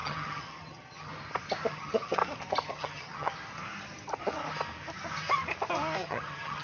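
Chickens clucking as they peck at feed: many short clucks throughout, with one longer wavering call about six seconds in.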